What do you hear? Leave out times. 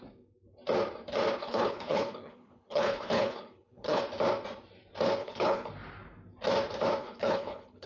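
Kitchen knife chopping celery on a plastic cutting board: sharp knocks in quick runs of three or four, with short pauses between the runs.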